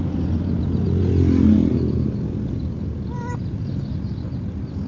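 A vehicle passing on the road, its engine rumble swelling to a peak about one and a half seconds in and then fading, over a steady low traffic rumble. A single brief high call sounds about three seconds in.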